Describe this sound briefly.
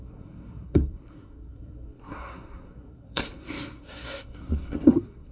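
Handling noises of monofilament fishing line and a three-way swivel being worked and set down on a tabletop.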